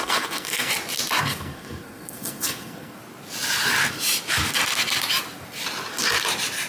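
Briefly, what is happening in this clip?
Ceramic knife cutting through cantaloupe on a wooden board, slicing the flesh away from the rind: irregular crisp cutting and scraping sounds in short runs with pauses between.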